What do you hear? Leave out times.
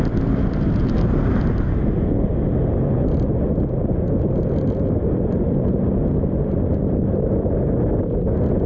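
Jet boat engine running at speed over a steady rushing noise.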